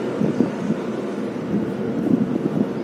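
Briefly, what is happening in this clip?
Steady background noise with no speech.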